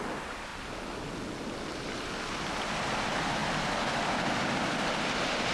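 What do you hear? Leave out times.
Sea waves breaking and washing up a shell-strewn sand beach, rising and falling in three surges.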